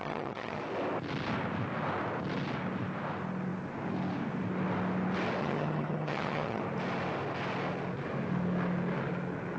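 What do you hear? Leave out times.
Bombs exploding one after another, a newsreel's effects track of blasts over a steady low drone of bomber engines.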